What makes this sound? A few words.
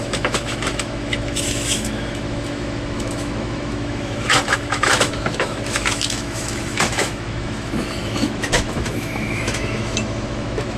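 pins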